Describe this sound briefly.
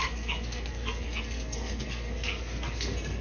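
Small dogs playing rough together: short yips and whimpers over scattered clicks and scuffles of paws on the floor.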